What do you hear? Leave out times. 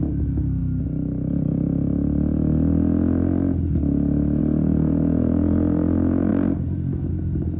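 2017 KTM Duke 125's single-cylinder four-stroke engine, fitted with an Akrapovic exhaust and a GPR decat link pipe, riding hard. The revs rise and fall over and over.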